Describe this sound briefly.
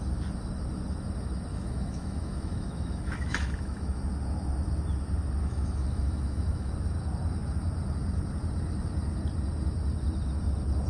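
Outdoor ambience: a steady low rumble under a steady high-pitched insect drone.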